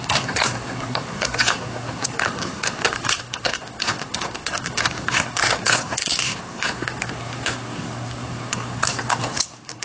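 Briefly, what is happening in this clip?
Small precision screwdriver working tiny screws out of a camera's main board and plastic chassis: a long run of irregular light clicks and ticks, with handling of the plastic casing.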